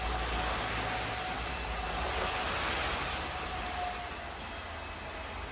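Hong Kong double-decker tram running, heard from inside its cabin: a steady rumble and rattle, with a faint whine that fades out about four seconds in.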